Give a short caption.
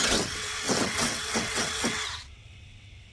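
DeWalt cordless drill driving a spade bit through a 1x4 wooden board: the motor whine rises as it spins up.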